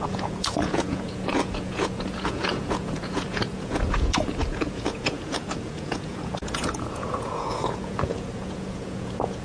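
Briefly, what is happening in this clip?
Close-miked chewing of a mouthful of stir-fried instant noodles (Indomie Mi Goreng).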